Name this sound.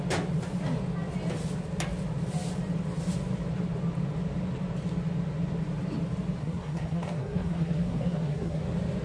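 machine hum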